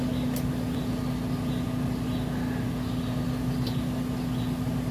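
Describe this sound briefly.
Vehicle engine idling steadily.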